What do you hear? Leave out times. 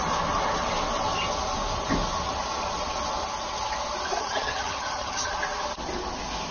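Shower running.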